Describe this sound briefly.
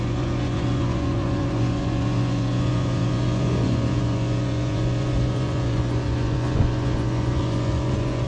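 An engine running steadily.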